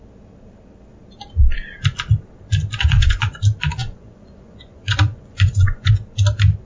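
Typing on a computer keyboard: two short runs of irregular keystrokes, the first starting over a second in, the second after a pause of about a second.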